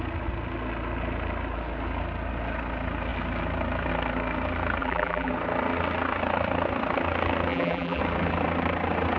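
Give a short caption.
Air ambulance helicopter coming in to land, its rotor sound steady and growing gradually louder as it descends and nears.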